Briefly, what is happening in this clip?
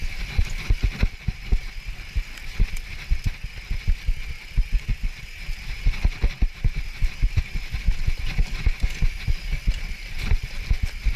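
Mountain bike rattling down rough, rocky singletrack: a constant run of irregular thumps, knocks and clatter as the tyres and suspension hit rocks and roots, over a steady high hiss.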